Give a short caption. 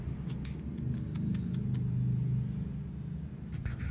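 Dog nail clipper snipping a Chihuahua's claws.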